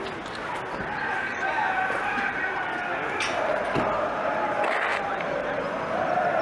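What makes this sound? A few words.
voices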